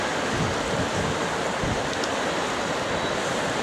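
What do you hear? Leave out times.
Steady rush of a large, fast, silt-laden river, with gusts of wind buffeting the microphone.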